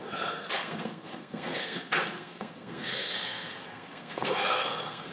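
A person's audible breathing, with clothes rustling as a shirt is pulled on, then low thuds near the end as he lies down on a bed.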